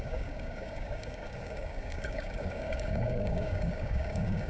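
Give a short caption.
Underwater ambience through a GoPro's waterproof housing: muffled water movement and gurgling, with a faint steady hum and scattered sharp clicks.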